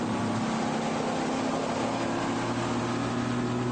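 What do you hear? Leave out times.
Bass boat outboard motor running steadily at speed, with wind and hull spray.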